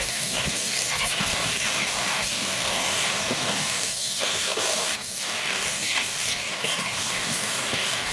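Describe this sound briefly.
Vacuum cleaner running steadily with a loud, even hiss as its hose nozzle sucks dirt and debris off a car's floor carpet, the tone dipping briefly a few times.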